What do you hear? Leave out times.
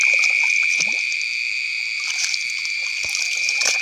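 Steady high-pitched chorus of frogs calling, with light splashes and drips as hands pick golden apple snails out of shallow, weedy water.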